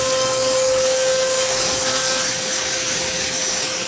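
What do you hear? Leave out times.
Ozone steam cleaner blasting steam into an air-conditioner's coil: a loud, steady hiss over a constant whine from the machine.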